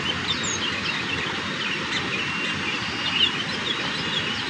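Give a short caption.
Sooty-headed bulbuls chirping over and over in quick, short notes, over a steady background hiss.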